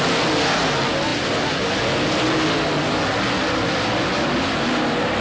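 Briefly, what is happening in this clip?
A pack of dirt late model race cars' V8 engines running hard together, loud and continuous, the engine notes wavering up and down as the cars race past.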